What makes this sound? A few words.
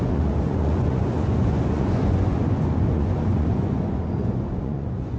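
conveyor machinery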